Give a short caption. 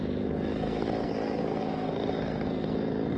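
Gas chainsaw running at high revs while cutting through a palm trunk.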